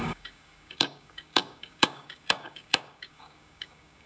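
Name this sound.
machine hum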